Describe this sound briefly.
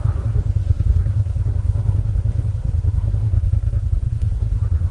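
Motorcycle engine idling, a steady low rumble.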